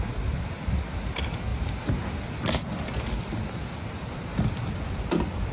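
Pneumatic coil roofing nailer driving nails through asphalt shingles: three sharp shots, the loudest about two seconds in and two more close together near the end, over a low steady rumble.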